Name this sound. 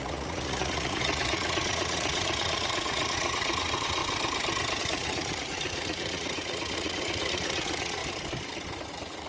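truck engine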